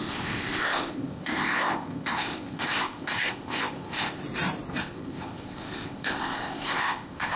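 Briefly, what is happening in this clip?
A cooking utensil stirring and scraping eggs around a skillet, a steady run of quick, irregular scrapes and light taps against the pan as the eggs are scrambled.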